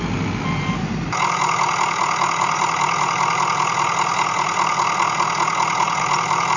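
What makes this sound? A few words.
vehicle engine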